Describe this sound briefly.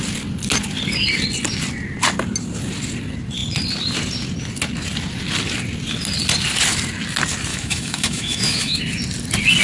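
Leutia greens being picked by hand: the foliage rustles, and stems snap off with irregular sharp clicks.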